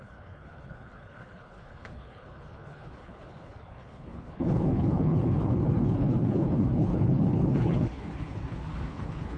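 Jet airliner noise: a steady rumbling roar with a faint high whine at first. About four and a half seconds in it jumps suddenly much louder for some three seconds, then drops back just as suddenly to a moderate roar.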